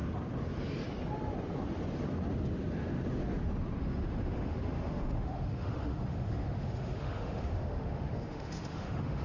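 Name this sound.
wind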